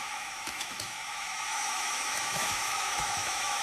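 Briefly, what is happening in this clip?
Steady background hiss, with a few faint clicks and light rustles from Pokémon trading cards being slid and handled.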